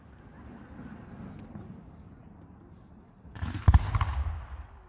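Aerial firework shells: the rumble of a burst dies away, then about three and a half seconds in another shell goes off with a rising rush, a sharp bang and a few smaller cracks, rumbling out over about a second.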